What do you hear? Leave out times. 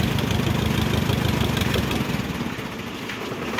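Old tractor engine running with an even, rapid exhaust beat.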